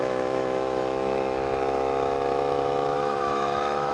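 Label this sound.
motorcycle engine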